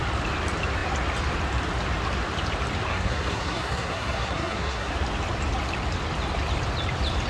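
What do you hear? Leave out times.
Shallow woodland stream trickling steadily over stones, a soft even wash of flowing water.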